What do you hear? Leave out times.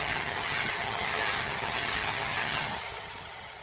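EP09 electric locomotive and its passenger carriages passing at speed.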